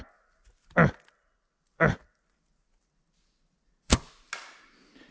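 Three short grunting calls about a second apart, then a bow being shot: a sharp crack of the string's release, followed about half a second later by the thud of the arrow striking.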